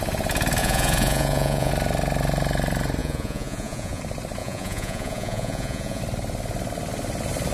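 A fishing boat's engine running with a fast, even knocking beat as the boat heads out through the surf, louder for the first few seconds and then steadier, over the wash of breaking waves.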